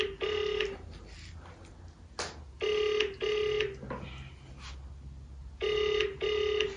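Outgoing-call ringback tone from a mobile phone on loudspeaker: a double 'ring-ring' pulse repeated three times, about every three seconds, waiting for the other party to answer.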